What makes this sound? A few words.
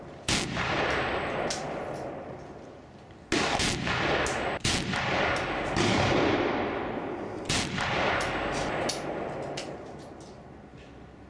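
rifle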